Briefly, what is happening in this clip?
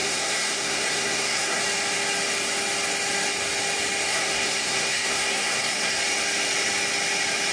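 CNC router spindle running at speed while its bit mills a pocket into a white-faced board: a steady, unbroken machine whine made of several held tones over cutting noise.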